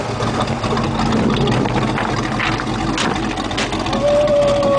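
GMC pickup's engine running at low crawling revs while its tyres grind over loose rock, with scattered crunches and knocks of stone under the wheels. Near the end a drawn-out squeal that dips in pitch as it fades.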